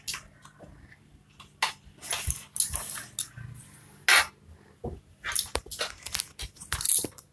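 Cardboard puzzle cards being picked up, shuffled and set down on a glass tabletop: scattered light taps and rustles with short pauses between, the sharpest taps about four and a half seconds in and near the end.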